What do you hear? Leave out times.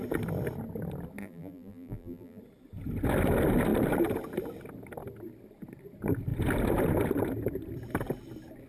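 Scuba diver breathing through a regulator underwater.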